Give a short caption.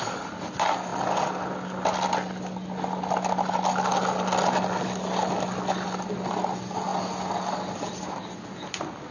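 Plastic toy vehicles being pushed and handled on a hard floor.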